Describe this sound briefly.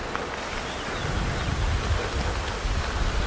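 Wind buffeting the microphone of a camera on a moving bicycle.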